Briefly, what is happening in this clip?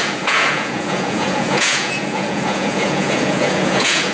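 Fly press striking a chisel tool into a red-hot steel bar.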